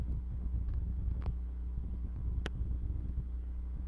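Steady low background rumble with no speech, broken by two short sharp clicks about a second apart around the middle.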